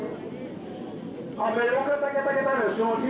Togbe Tawiah St, Ho, Ghana - church of ARS service: Free praying by the fire
church of ARS service: Free praying by the fire. This is my favourite part where all churchmembers start to share their personal wishes and questions with the Almighty. Surely He is the Greats Multitasker. The sound for me is mesmerizing.